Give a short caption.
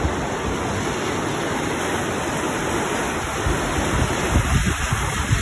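Glacial river rushing through a narrow rock canyon, a steady wash of white water.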